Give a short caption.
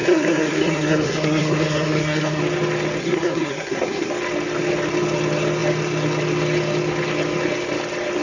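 Wood lathe running steadily with a constant motor hum, while sandpaper is held against a spinning ebony blank to smooth it.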